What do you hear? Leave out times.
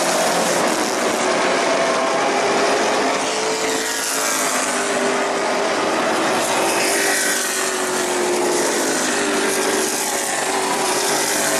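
A field of stock cars racing on an asphalt short track.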